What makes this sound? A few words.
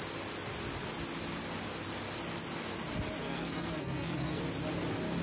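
dental equipment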